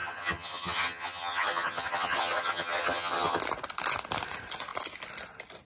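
Foil wrapper of a trading-card pack crinkling and tearing as it is opened by hand, a dense run of crackles that dies away near the end.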